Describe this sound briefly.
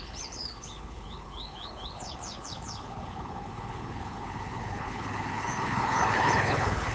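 Sayaca tanager singing: short bursts of thin, squeaky, rapidly repeated high notes, about six phrases spread out with pauses between them.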